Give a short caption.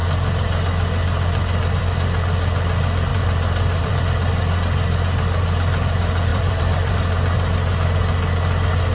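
Engine running steadily at an unchanging speed, with a strong low hum.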